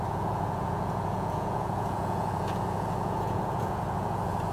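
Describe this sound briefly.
A steady engine hum runs throughout.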